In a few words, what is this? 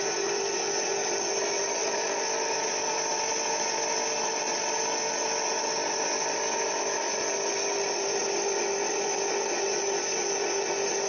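electric drill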